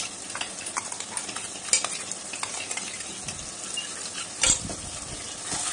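Onion, capsicum and tomato sizzling in oil in a metal kadai, with a metal spatula scraping and knocking against the pan as freshly added ginger-garlic paste is stirred in. The loudest knocks come about one and a half seconds in and just before four and a half seconds in.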